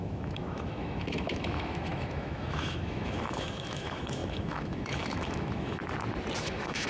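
Footsteps on gravel and dirt, an irregular run of crunches with a few sharper ones about one and a half seconds in, over a steady low rumble.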